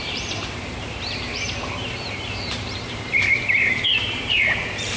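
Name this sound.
songbird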